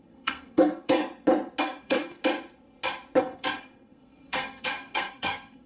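Carabiner knife's small liner-lock folding blade clacking sharply about fourteen times, in three quick runs, as its lockup is tested. The liner lock slips a couple of times before it catches.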